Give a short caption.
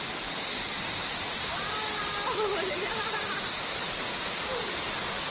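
Waterfall pouring down a rock face into a shallow pool: a steady rush of falling water.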